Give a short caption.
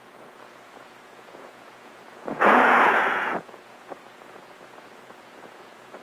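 Four bursts of hissing, crackling arc-welding sound from a shielded metal (stick) electrode arc being struck and broken.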